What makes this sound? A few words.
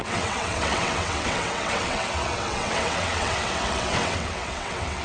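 background noise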